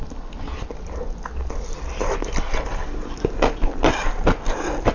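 Close-miked chewing and wet mouth clicks from eating cheese fried rice, with a wooden spoon scraping and knocking in a stone pot, loudest around four seconds in.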